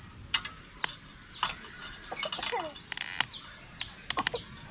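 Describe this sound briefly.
Birds chirping in short, falling notes. Over them, a series of sharp metallic clicks and clinks from the chain and hooks of a camp tripod as a lantern is hung from it.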